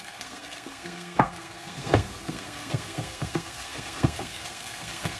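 Shrimp, mushrooms and cherry tomatoes sizzling in a frying pan over high heat as a wooden spatula stirs them, with irregular sharp knocks of the spatula against the pan, the loudest about one and a half seconds in.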